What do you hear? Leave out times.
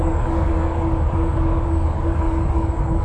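A RadRover fat-tire electric bike riding along on pavement: a steady low rumble of tyres and wind with a constant hum.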